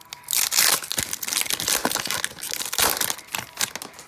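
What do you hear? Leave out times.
Foil hockey-card pack wrapper being torn open and crinkled by hand.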